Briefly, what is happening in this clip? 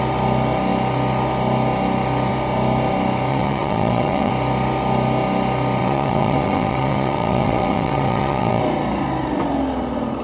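Nespresso Vertuo Next coffee machine brewing: a steady mechanical hum with a regular pulsing.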